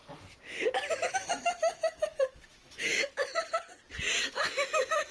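A person laughing in three bouts of quick ha-ha pulses: a long run starting about half a second in, a short burst, then another run ending near the end.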